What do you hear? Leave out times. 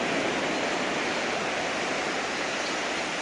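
Small waves breaking and washing up a sandy beach.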